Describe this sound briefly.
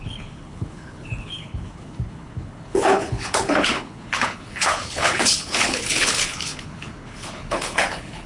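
Hurried rummaging through a shelf.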